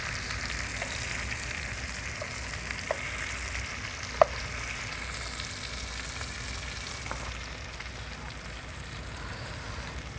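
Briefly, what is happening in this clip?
Masala-coated fish sizzling in hot oil in a small frying pan, a steady sizzle that slowly eases, with a few faint clicks.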